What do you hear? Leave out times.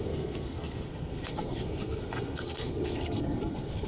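A Cockapoo and a Soft Coated Wheaten Terrier play-fighting: low rumbling growls under a string of irregular sharp snaps and clicks as they mouth and bite at each other.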